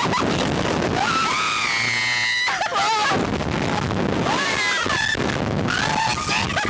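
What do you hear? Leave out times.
Two women screaming as a Slingshot reverse-bungee ride launches them.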